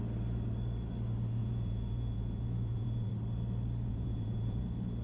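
Rotax 4-TEC three-cylinder four-stroke jet-boat engine running at a steady low throttle, its jet pump turning water with the reverse bucket down.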